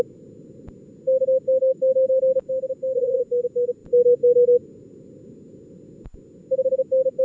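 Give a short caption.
Simulated CW contest audio: fast Morse code, keyed at around 40 words per minute, in short bursts of exchanges from two radios. Most runs are at a higher pitch and a few at a lower one, over a narrow filtered hiss of band noise. A few faint clicks sound in between.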